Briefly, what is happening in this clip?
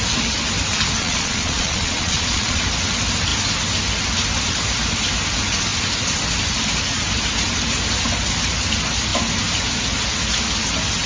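Steady rain falling on open water and grass: an even, continuous hiss.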